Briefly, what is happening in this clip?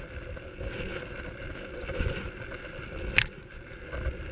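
Drift trike coasting downhill on asphalt: a steady rumble and whir of its hard rear wheels on the road, mixed with wind on the camera microphone, growing louder as it gathers speed.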